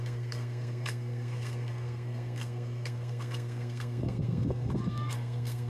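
Light, scattered clicks of small plastic toy-grocery pieces being handled, over a steady low hum. About four seconds in comes a brief louder cluster of knocks, ending in a short squeak.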